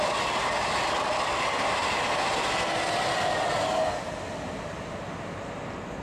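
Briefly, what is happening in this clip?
Double-deck TGV Duplex high-speed train passing at speed.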